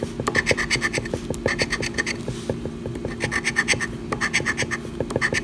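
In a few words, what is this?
scratch-off ticket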